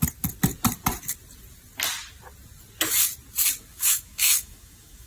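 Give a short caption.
Eyeshadow being scraped and tapped out of a plastic palette into a glass dish with a spatula.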